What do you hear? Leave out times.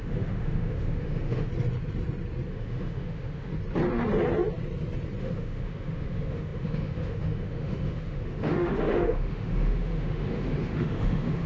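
Snowplough truck's engine running steadily, heard from inside the cab.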